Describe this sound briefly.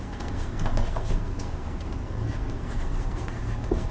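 A dry-erase marker writing on a whiteboard: faint scratching strokes of the felt tip.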